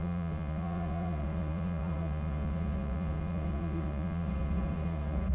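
Steady electrical mains hum in the church sound system, with a brief low thump near the end.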